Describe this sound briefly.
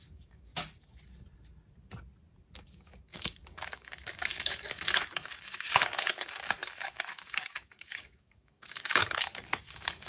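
Pokémon Battle Styles booster pack's foil wrapper being torn open and crinkled by hand.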